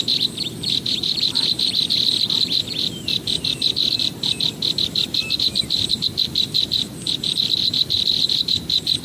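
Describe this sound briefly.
Insects chirping.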